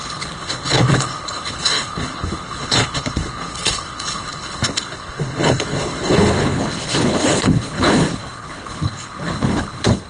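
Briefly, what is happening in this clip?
Cured fiberglass kayak shell being pulled and flexed off its waxed mold by hand: irregular crackling and popping clicks as it releases.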